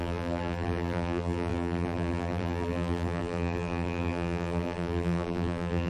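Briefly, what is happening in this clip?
Steady, indistinct background noise of an airport terminal entrance: a continuous low rumble with faint, unclear voices mixed in.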